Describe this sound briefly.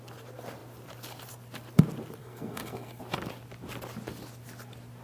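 Footsteps and small knocks of people moving about in the room.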